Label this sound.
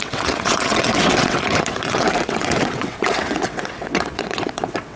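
plastic bag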